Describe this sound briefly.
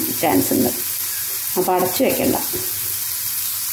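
Metal spatula stirring and scraping chopped bitter gourd around a metal kadai in repeated strokes, over a soft sizzle of frying.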